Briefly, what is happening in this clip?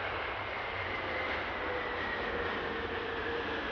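Boeing 787-9 airliner's jet engines during landing, growing steadily louder as it comes in, with an engine whine that falls in pitch as the aircraft passes.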